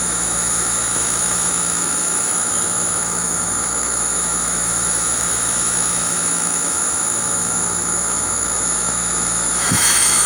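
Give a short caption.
Steady hum with a high whine above it, holding level throughout.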